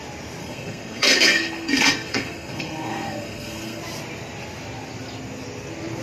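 Stainless steel steamer lid being set onto the pot: a loud metal clank about half a second in and a second clank shortly after, each with a brief ringing.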